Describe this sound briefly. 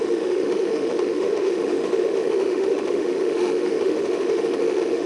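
Five-segment solid rocket booster burning on a static test stand: a steady, unbroken rushing noise that neither rises nor falls.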